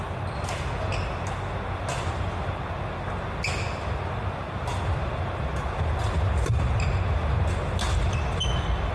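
Badminton rally: rackets hitting the shuttlecock with sharp cracks every second or so, the loudest about seven seconds in, with brief shoe squeaks on the wooden floor, over a steady low hum.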